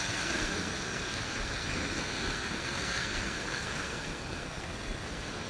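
Water rushing and splashing along the hull of a Gozzard 36 sailboat moving under sail: a steady wash.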